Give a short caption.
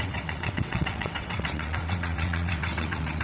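A small engine running steadily in the background with a fast, even beat. Over it come a few dull thuds of a hoe chopping into the soil.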